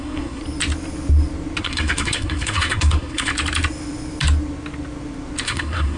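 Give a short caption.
Typing on a computer keyboard: irregular key clicks, some single and some in short quick runs, over a faint steady hum.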